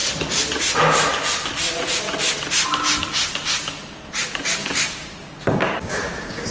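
Claying a car's lubricated paint: quick back-and-forth rubbing strokes, about three or four a second, for about five seconds. A single knock follows about five and a half seconds in.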